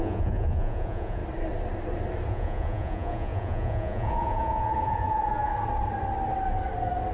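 BART train running, heard from inside the car: a steady low rumble, joined about four seconds in by a whine that slowly falls in pitch.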